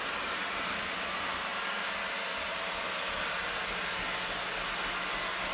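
Eufy RoboVac robot vacuum running across a hardwood floor: a steady whirring hiss from its suction fan, with a faint low hum underneath.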